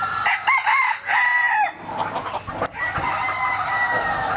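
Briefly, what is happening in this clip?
Roosters crowing: several long, overlapping crows.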